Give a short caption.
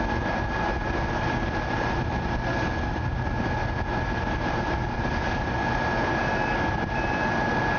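Link-Belt excavator running steadily under load, its diesel engine and hydraulics making a continuous din with a constant high whine as its hydraulic shear works scrap steel.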